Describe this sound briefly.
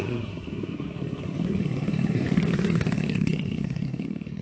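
2010 Harley-Davidson Dyna Super Glide's Twin Cam 96 V-twin, through Rush slip-on mufflers, running at steady revs as the bike rides off.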